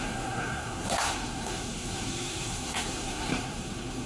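A deer biting and chewing carrot sticks: a few sharp, irregular crunches and clicks, the loudest about a second in.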